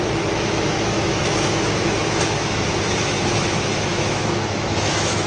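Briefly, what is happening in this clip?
Cabin noise aboard a New Flyer Xcelsior XDE40 diesel-electric hybrid bus on the move.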